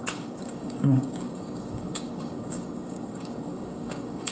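Close mouth sounds of someone eating barbecued ribs by hand: a few sharp wet smacks and clicks from chewing and licking sauce off the fingers, with a short "mm" of the voice about a second in.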